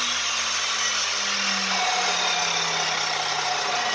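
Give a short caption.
GMC mitre saw starting with a whine and cutting through a scrap-wood plank.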